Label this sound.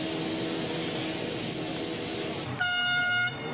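horn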